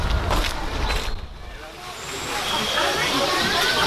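Low rumble of wind and handling on a handheld microphone while walking on a dirt path, with step-like knocks, for the first half. After a short lull, a busy background of indistinct voices takes over.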